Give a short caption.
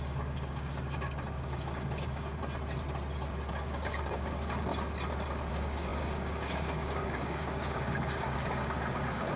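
Diesel engines of heavy earthmoving machines, a Caterpillar wheel loader and a Komatsu crawler dozer, running with a steady low drone.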